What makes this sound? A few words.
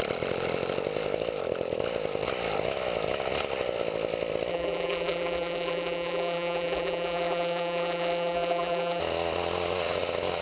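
trimmer engine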